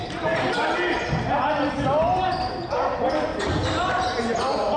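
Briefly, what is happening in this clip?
Many voices of players and spectators talking and calling out indistinctly, echoing in a large gymnasium, with a basketball bouncing now and then on the hardwood court.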